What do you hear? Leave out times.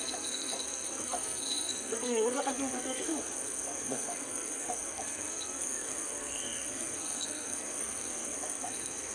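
Steady, high-pitched chorus of tropical forest insects droning without a break.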